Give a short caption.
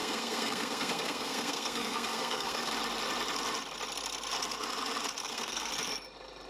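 Hole saw in a milling-machine spindle cutting the feeder off an aluminium casting, lubricated with WD-40.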